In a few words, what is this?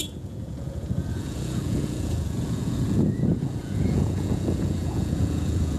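motorcycle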